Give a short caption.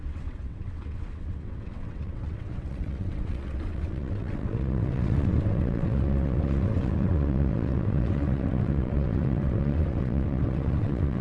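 Jet airliner's engines and landing roll heard inside the cabin.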